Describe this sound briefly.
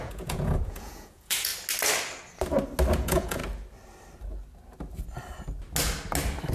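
Rigid PVC pipe and fittings knocking and scraping as the pipe is pushed into place and seated in its hanger.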